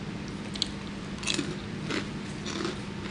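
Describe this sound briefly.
Close-up chewing of crunchy Hot Cheetos.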